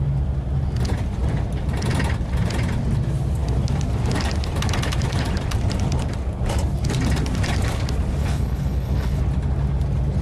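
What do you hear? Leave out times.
Bus cabin noise while driving: a steady low rumble of engine and road noise.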